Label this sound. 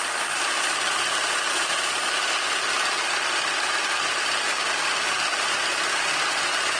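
sewing machine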